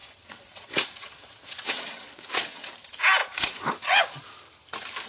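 Dry leaves and twigs crunching and snapping underfoot, with branches brushing and cracking as someone pushes through brush. Irregular sharp crackles run throughout, and two short high-pitched squeaks come about three and four seconds in.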